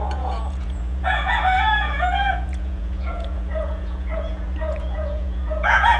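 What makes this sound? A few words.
rooster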